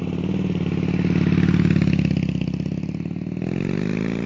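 Motorcycle engine running steadily, then revving with a rising pitch near the end.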